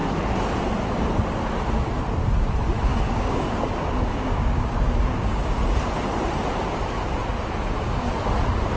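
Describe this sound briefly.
Waves breaking and washing on the shore, with wind on the microphone adding a low rumble; a steady rushing noise.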